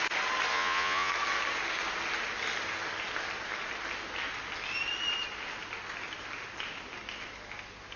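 A congregation clapping, the applause fading gradually and dying away toward the end.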